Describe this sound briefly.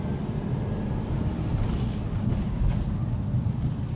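Honda CR-V engine and road noise heard from inside the cabin: the engine idles steadily at a stop.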